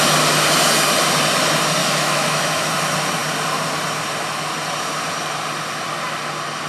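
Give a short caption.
Airbus A321 airliner's jet engines running at taxi power as it rolls past close by, with a steady low hum under the roar.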